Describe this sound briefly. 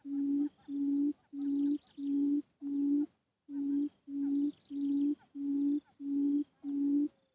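Buttonquail calling.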